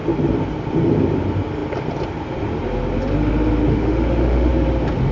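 A car stopped with its engine idling, with a faint wavering tone in the cabin that slowly bends in pitch over the last few seconds. This is the weird noise the car makes at a complete stop when the brake pedal is let up slowly.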